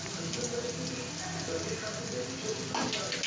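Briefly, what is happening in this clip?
Hot oil sizzling steadily in a steel kadhai with whole spices for a tadka, with scattered small crackles and pops as the spices splutter.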